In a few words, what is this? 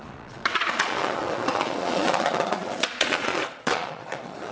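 skateboard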